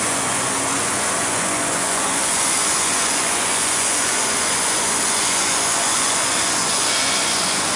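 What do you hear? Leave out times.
Heat-treatment plant machinery running: a loud, steady rushing noise with a low hum underneath, unbroken throughout.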